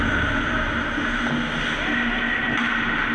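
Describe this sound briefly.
Ice hockey play: skate blades scraping the ice over a steady hum.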